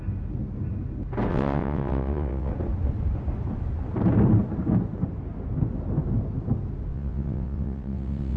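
Thunderstorm: steady rain with rolls of thunder swelling about one and a half seconds in, again around four seconds, and near the end.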